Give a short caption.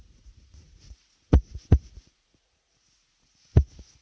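Dull thumps of fingertip taps on a phone's touchscreen, picked up through the phone's own microphone: about six sharp taps, some in quick pairs.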